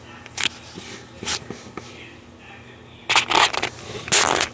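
Handling noise from a hand-held phone: a few brief scrapes and rustles as a hand moves over and bumps the phone, the loudest cluster near the end.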